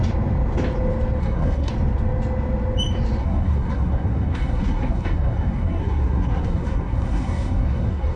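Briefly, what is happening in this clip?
Passenger train carriage in motion, heard from inside: a steady low rumble of wheels on rails with scattered sharp clicks and knocks, and a faint steady hum running over it.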